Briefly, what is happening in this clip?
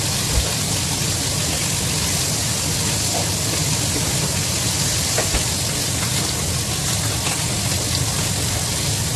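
Meat pieces frying in a frying pan on a gas stove, a steady rain-like sizzle with a steady low hum underneath and a few faint clicks.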